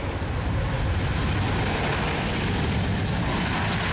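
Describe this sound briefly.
Airbus A340-600's four Rolls-Royce Trent 500 jet engines, heard as steady jet noise as the airliner comes in to land.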